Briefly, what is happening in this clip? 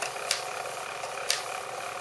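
Wilesco D14 toy overtype steam engine running under load, turning two lineshafts and a row of EKT model workshop accessories through string belts: a steady mechanical whirr.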